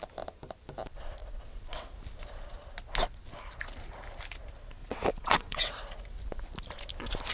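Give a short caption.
Close-miked eating sounds: a wooden spoon tapping and scraping in a glass bowl of affogato, vanilla ice cream melting in coffee, with soft mouth sounds of eating it and many small clicks.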